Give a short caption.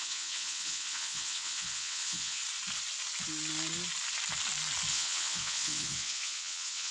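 Meat frying in a wok, a steady sizzling hiss.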